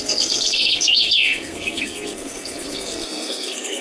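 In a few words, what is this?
songbird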